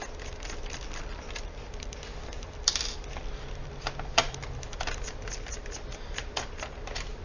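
Small screwdriver backing screws out of a laptop's plastic bottom cover: scattered light clicks and scrapes of the tip in the screw heads and the hands on the case, with a few sharper clicks, over a steady low hum.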